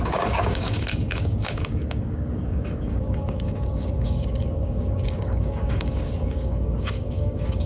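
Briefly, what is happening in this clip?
A paper tea-bag sachet being handled and torn open.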